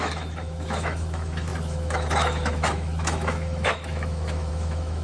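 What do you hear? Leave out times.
Diesel engine of a compact track loader running steadily as it drives a belling-bucket drill tool into a footing hole.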